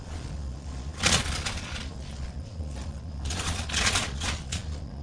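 Parchment paper crinkling as a hand handles it: a short sharp rustle about a second in, then a longer run of rustling a couple of seconds later, over a steady low hum.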